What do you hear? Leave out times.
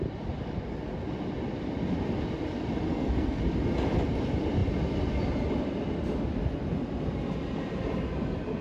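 New York City Subway train pulling into an underground station.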